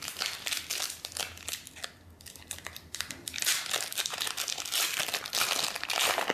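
Foil trading-card pack wrapper crinkling as it is handled and opened by hand, the crackling growing denser and louder from about three and a half seconds in.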